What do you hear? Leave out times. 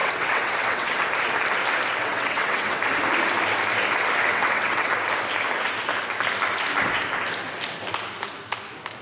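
Congregation applauding steadily.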